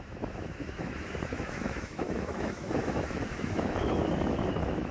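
Wind buffeting the microphone in gusts, over the wash of surf at the water's edge, getting louder about two seconds in.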